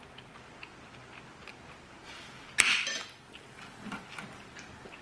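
An aluminium can of lemon sparkling water cracked open: a sharp pull-tab pop about two and a half seconds in, followed by a short fizzing hiss of escaping carbonation.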